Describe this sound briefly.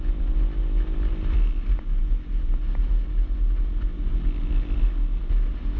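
Small 125 cc motorcycle engine running under way, with wind rumbling on the helmet-mounted microphone.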